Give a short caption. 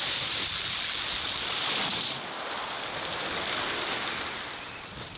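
Small waves breaking and washing over a shingle beach.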